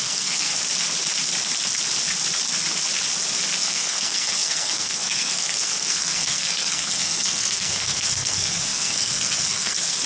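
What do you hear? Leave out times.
Waterfall running at a light flow, its falling water splashing onto rock in a steady hiss of many small drops.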